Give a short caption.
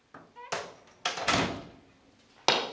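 A metal mortar being pounded with its pestle.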